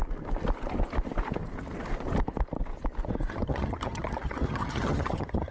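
Mountain bike descending a dry dirt trail: tyres rumbling over the ground, with frequent knocks and rattles from the bike over bumps. Heavy wind buffeting on the camera microphone runs under it all.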